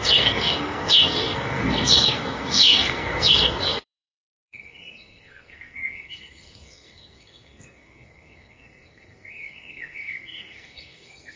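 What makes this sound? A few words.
bird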